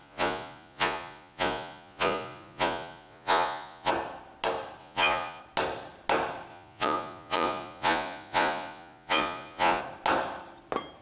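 Ball-peen hammer tapping steadily on a steel driver, a little under two blows a second, each ringing briefly, driving a bearing onto a John Deere 4WD tractor's front hub spindle. The tapping stops about a second before the end, followed by a few light clicks.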